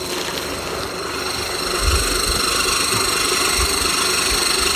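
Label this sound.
machine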